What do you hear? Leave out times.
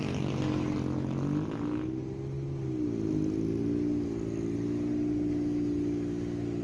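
Busy road traffic with tuk-tuks, motorcycles and cars.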